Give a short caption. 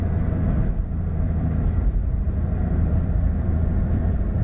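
Diesel railcar running along the line, heard from inside near the cab: a steady low engine drone with wheel-on-rail running noise and a few scattered clicks.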